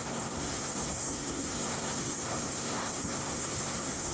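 EGO 56-volt cordless pressure washer on turbo, its 0-degree nozzle driving a narrow jet of water against a painted wooden board and stripping the paint: a steady, loud hiss of spray with a faint steady hum beneath.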